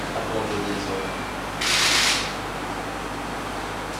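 Sound from amateur video footage played in the room: faint, distant voices, then a short, sharp burst of hiss about one and a half seconds in.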